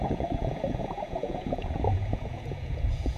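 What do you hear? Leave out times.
Scuba diver breathing through a regulator, heard underwater: long crackling, gurgling bursts of exhaled bubbles.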